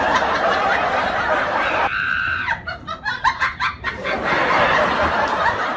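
People laughing, with a quick run of short laughs about two and a half seconds in.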